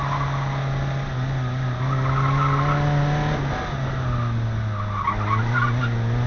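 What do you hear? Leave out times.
Rally car engine heard from inside the cabin, revving up and dropping back again and again through gear changes and corners.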